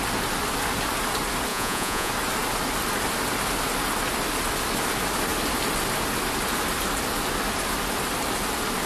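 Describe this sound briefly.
Steady, even rainfall with no let-up or change.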